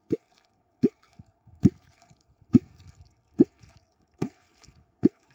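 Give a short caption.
A catfish kwok (квок), a curved metal rod with a handle, being struck into the water in a steady rhythm.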